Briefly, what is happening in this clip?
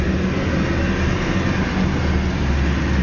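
Off-road 4x4's engine running steadily at low speed on a muddy trail, heard from inside the cab.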